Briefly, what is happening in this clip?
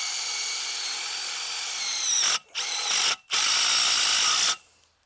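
Cordless drill driving self-tapping screws into metal greenhouse truss tubing.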